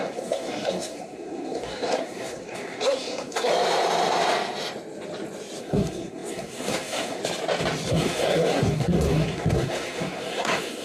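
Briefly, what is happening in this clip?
A balloon being blown up by mouth.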